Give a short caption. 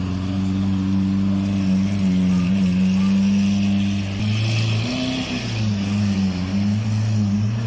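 Lamborghini Aventador's V12 engine running at low revs as the car pulls away slowly, a steady deep drone that swells and dips slightly.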